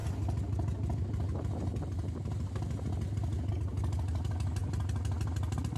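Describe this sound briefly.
Motorcycle engine running steadily while riding along.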